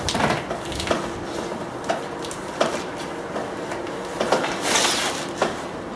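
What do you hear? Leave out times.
Scattered soft taps and rustles from a person moving on a wooden deck while pushing up from lying face down.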